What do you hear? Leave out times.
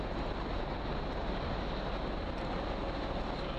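Steady, loud din of ore-processing machinery running, a rock crusher and conveyor belts, with a constant low rumble.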